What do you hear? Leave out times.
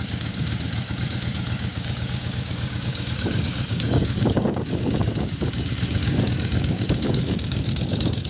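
Honda VTX 1300 Retro's V-twin engine idling steadily through its twin exhaust, with a few brief rises in revs along the way.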